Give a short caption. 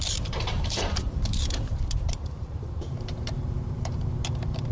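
Hand tools working at an engine's ignition coil as a spark plug is taken out: a screwdriver and a ratchet clicking and tapping in irregular runs.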